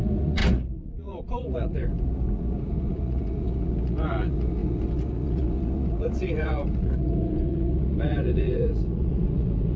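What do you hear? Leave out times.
Mini excavator's diesel engine running steadily, heard from inside the cab, with a few short clanks as the machine moves and works.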